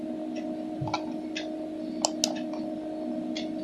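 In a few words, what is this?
computer mouse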